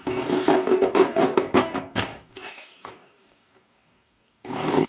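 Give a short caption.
Lever-arm guillotine paper cutter chopping through magazine pages, with short sharp cuts and the rustle of cut paper strips being gathered.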